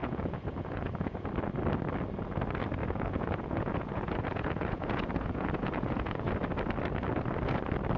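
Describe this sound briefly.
Wind buffeting a helmet-mounted microphone while riding a motorcycle, with the engine and the tyres on a loose gravel road running underneath and many small crackles throughout.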